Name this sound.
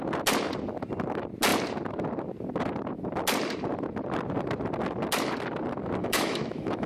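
rifle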